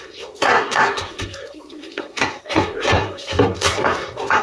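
Indistinct voices talking, with short sharp rustles and taps as a plastic-gloved hand handles fish fillets on a foam tray; the loudest come about half a second in.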